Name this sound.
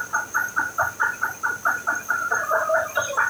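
animal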